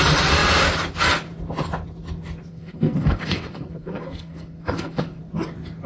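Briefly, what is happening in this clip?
Handling noise as an old wall light switch is unscrewed and pulled out of its electrical box.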